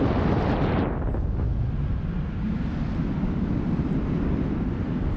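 Wind rushing over the microphone of a paraglider pilot in flight: a brighter, stronger gust for about the first second, then a steady low rumble.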